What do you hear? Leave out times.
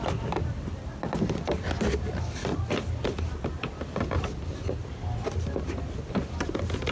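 Cardboard toy-car box with a clear plastic window being handled and opened by hand: light, irregular scrapes, taps and crinkles of card and plastic.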